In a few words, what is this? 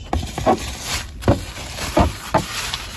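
cat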